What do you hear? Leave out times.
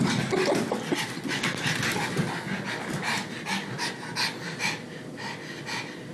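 Pug dog panting in short, repeated breaths.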